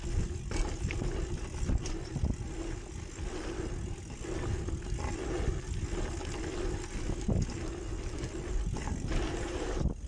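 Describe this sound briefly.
Mountain bike ridden fast down a dirt jump trail, heard from a GoPro on the rider: tyres rumbling over packed dirt, wind buffeting the microphone, and repeated knocks and thuds as the bike hits bumps and lands jumps.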